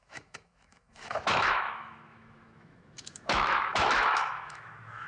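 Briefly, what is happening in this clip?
Small-bore TOZ-8 training rifles firing single shots, more than a dozen at irregular intervals, some in quick pairs, each echoing off the concrete walls of a rifle range.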